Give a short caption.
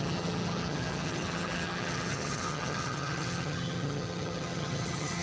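Street traffic: motorcycle and truck engines running as they pass along the road, the noise easing slightly as the vehicles move off.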